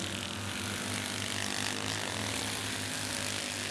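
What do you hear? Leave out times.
Citroën 2CV cross racing cars' air-cooled flat-twin engines running hard on a dirt track, a continuous buzzing drone whose pitch rises and falls several times later on as the cars accelerate and lift off.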